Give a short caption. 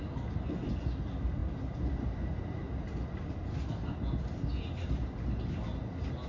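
A train running on rails, heard from inside: a steady rumble with occasional clicks.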